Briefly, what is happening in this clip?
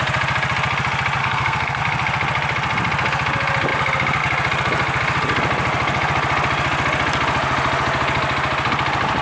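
SSR Bison 400U utility vehicle's engine idling steadily.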